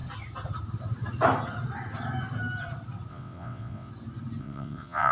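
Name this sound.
rooster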